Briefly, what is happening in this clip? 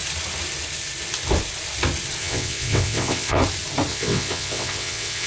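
Vegetables sizzling as they stir-fry in olive oil in a frying pan.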